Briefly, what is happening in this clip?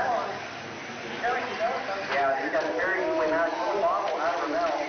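Several electric 1/10 RC touring cars with 17.5-turn brushless motors racing together, their motors and drivetrains whining.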